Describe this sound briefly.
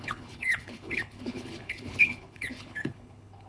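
Three-week-old Toy Fox Terrier puppy crying.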